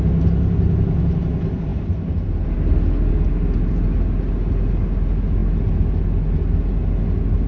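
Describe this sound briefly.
Motor vehicle engine running with a steady low rumble, its note swelling and easing a little.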